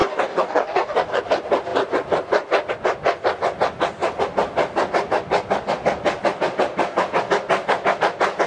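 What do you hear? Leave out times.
Small saddle-tank steam locomotive working hard up a steep bank with a train of hopper wagons.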